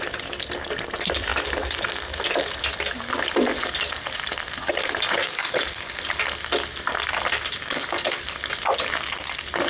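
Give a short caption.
Battered sweetfish (ayu) and drizzled batter frying in a tray of hot oil.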